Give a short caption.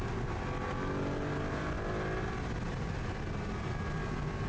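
2008 Audi R8's 4.2-litre V8 engine running on the move, over a steady rushing noise.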